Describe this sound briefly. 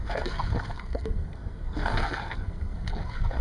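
Hooked largemouth bass thrashing and splashing at the water's surface as it is reeled in. The splashes come in irregular bursts.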